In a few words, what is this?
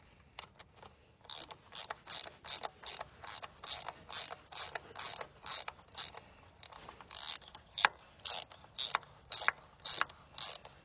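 ratchet wrench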